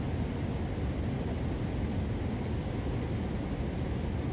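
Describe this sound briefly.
Steady rush of river water pouring over a weir.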